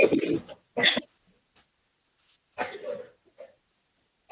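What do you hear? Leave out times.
A person coughing.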